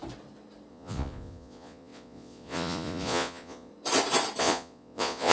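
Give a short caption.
A glass bowl and a food processor being handled on a kitchen counter: a couple of soft knocks.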